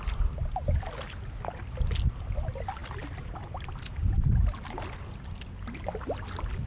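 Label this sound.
kayak paddle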